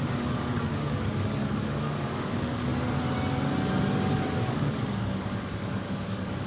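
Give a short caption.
Interior of a city bus on the move: the engine's steady hum, rising and falling in pitch, over the rumble of the ride.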